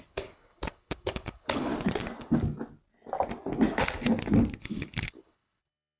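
Crinkling of the plastic wrap around fufu balls as they are picked up and squeezed. A few scattered sharp clicks come first, then two denser runs of crackling.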